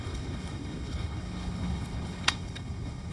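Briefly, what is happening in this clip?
Metal tongs poking and scraping through ash and burnt hair on a barrel charcoal grill's steel grate.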